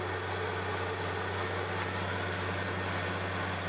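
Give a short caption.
Borewell drilling rig running under load, a steady mechanical din over a low engine drone that shifts in pitch a few times.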